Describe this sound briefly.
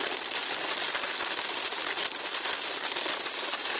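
A sled being dragged over crusted ice, its runners scraping and crackling in a loud, dense rush.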